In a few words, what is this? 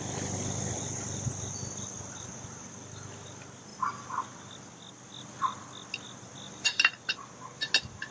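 excavator engine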